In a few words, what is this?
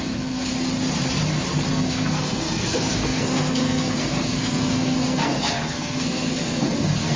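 ship machinery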